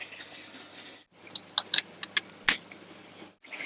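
A few light clicks, then one sharper click a little later, from hands handling a plastic solar charge controller and pressing its buttons.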